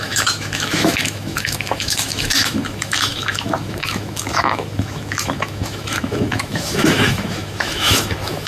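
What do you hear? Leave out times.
Welsh corgi chewing and crunching through a raw whole chicken: irregular wet crunches and clicks.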